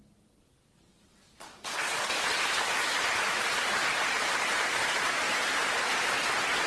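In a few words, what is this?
applause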